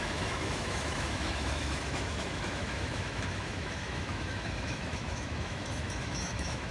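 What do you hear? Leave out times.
Freight cars of a mixed freight train rolling past at close range: a steady, loud rumble of steel wheels on the rails with a clickety-clack from the wheels.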